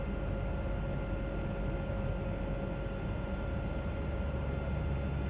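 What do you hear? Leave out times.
Zeppelin NT airship's piston engines and propellers running steadily in flight, heard inside the passenger gondola: an even engine noise with a constant whining tone.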